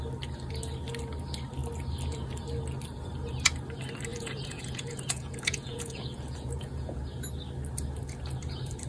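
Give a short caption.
A cat eating wet food from a plate: soft, quick chewing and lapping clicks. Birds chirp in the background over a steady low hum.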